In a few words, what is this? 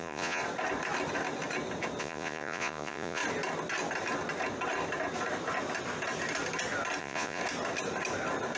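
hammer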